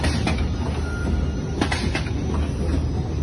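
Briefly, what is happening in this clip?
Shopping-bag making machine running.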